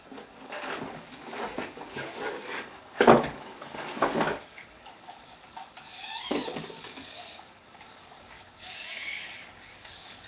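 Handling noise as a humanoid robot is lifted out of its moulded foam packaging insert: scattered knocks and rubs, loudest about three seconds in, then a few short squeaks in the second half.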